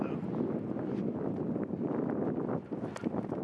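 Wind buffeting the camera microphone: a loud, continuous rough rumble with a few sharp clicks near the end.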